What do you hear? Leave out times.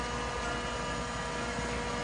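Heavy tipper truck's diesel engine running steadily as it raises its bed to dump a load of earth, a constant low rumble with a steady mechanical whine over it.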